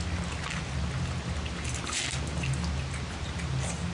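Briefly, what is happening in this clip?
Boston Terrier puppies eating dry kibble from a metal pan: scattered small crunches and clinks of kibble against the pan.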